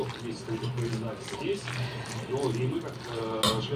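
A metal spoon stirring minced meat mixed with grated zucchini in an enamel bowl, soft and faint. About three and a half seconds in, the spoon gives a single sharp clink against the bowl.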